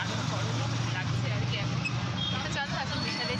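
Steady low rumble of a moving vehicle heard from inside its canvas-roofed passenger cabin, with a woman talking over it.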